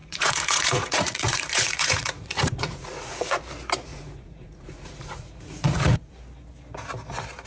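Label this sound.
plastic wrapper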